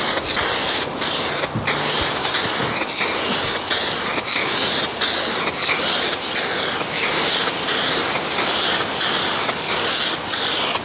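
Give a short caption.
Aerosol can spraying a light dust coat of car base coat paint.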